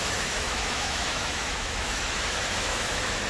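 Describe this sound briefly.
Steady hiss of a wet city street: rain falling and car tyres running on wet asphalt.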